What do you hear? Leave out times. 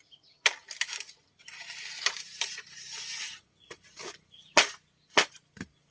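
Irregular sharp knocks and clinks of hard objects being handled, some ringing briefly.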